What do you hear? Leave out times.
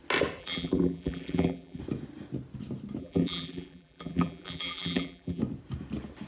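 Pieces of raw carrot and potato set down one after another into a clay baking dish and onto a wooden cutting board, making irregular knocks and light clinks against the clay.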